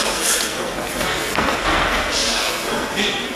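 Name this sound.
body fall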